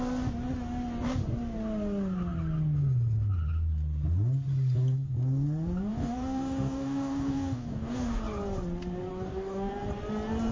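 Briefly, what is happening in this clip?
Car engine heard from inside the cabin, held at high revs.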